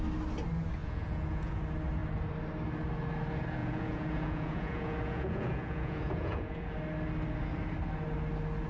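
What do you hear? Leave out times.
Steady rumble of heavy diesel engines and roadway traffic, with a few sharp metallic knocks.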